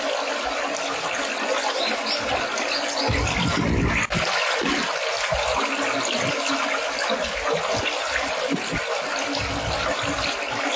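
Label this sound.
water channel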